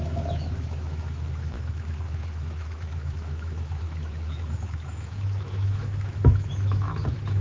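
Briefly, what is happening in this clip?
Thick blended beetroot and pumpkin juice being poured from a plastic blender jug into a glass cup, over a steady low hum.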